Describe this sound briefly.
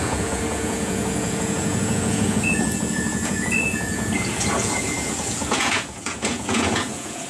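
Samsung WF80F5E0W4W front-loading washing machine mid-cycle, humming steadily for about half the time.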